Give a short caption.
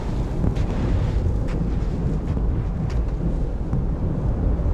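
Wind buffeting the microphone in a steady low rumble.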